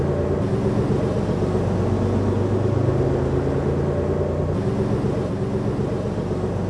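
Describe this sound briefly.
Bus engine running as the bus drives off, its pitch stepping up and down as it moves through the gears, growing slowly fainter.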